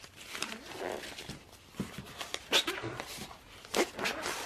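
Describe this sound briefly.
Rustling and crinkling of a fleece pet-bed cover and the vinyl pad of a K&H heated pet mat being handled and slid together, with a few sharp irregular knocks or scrapes.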